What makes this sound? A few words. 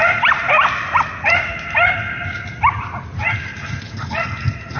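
dog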